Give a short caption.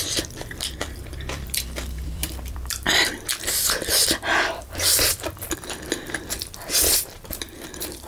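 Mouth sounds of eating spicy instant noodles with macaroni by hand: irregular slurps, chewing and lip smacks.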